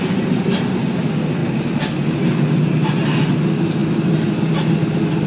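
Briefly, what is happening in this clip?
Truck driving slowly, heard from inside the cab.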